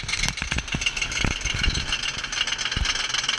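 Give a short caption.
Wooden roller coaster train running along its track.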